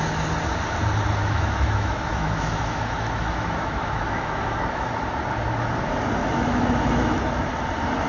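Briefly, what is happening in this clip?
Diesel engine of a Seagrave tractor-drawn aerial ladder fire truck running, its note rising and falling as it is revved, over steady street traffic noise.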